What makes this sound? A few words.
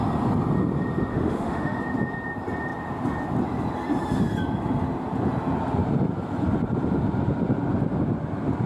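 freight train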